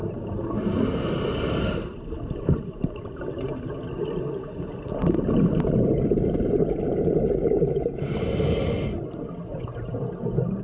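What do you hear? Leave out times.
Scuba diver breathing through a regulator, heard underwater through a camera's waterproof housing.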